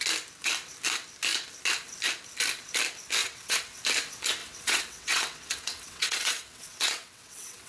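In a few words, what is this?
pepper grinder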